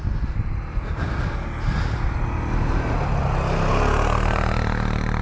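CFMoto 625 cc ATV engine running steadily while riding over snow, with a second quad passing close by about three and a half seconds in.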